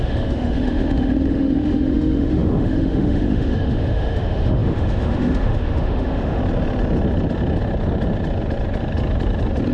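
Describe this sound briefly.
Dirt bike engine running under light, changing throttle on a narrow trail.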